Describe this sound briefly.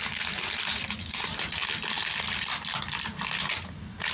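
Plastic clicking, rattling and crinkling from a toy remote control being handled while batteries are fitted into its battery compartment.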